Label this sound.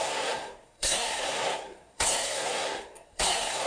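revolver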